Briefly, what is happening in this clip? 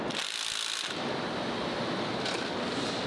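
Steady factory assembly-line din.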